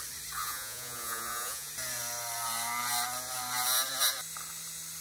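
Handheld rotary tool spinning a felt polishing wheel on small brass parts, its motor whine dipping and recovering in pitch as the wheel is pressed on and eased off. A few light clicks come just before the end.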